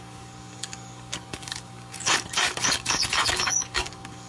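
Metal clicks and clinks of a socket wrench and extension on a bolt of an oil filter adapter being tightened. There is an irregular cluster of quick clicks in the middle and two sharper single clicks near the end, over a steady low hum.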